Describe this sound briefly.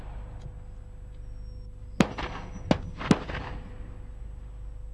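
Shotguns firing at driven pheasants: more than a dozen shots from several guns, some louder than others and some in quick pairs, over a steady low rumble.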